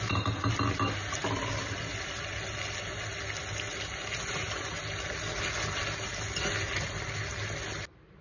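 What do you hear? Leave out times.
Food sizzling in a frying pan.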